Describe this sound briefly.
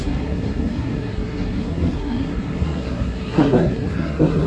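London Underground Circle line train running through a tunnel, heard from inside the carriage: a steady low rumble.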